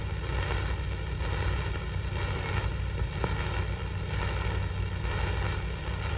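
Steady low hum and hiss of an old film soundtrack, with two faint clicks, one about halfway through and one near the end.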